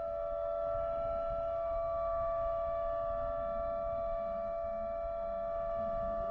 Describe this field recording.
The water-dam siren is part of the daily life in Omkareshwar.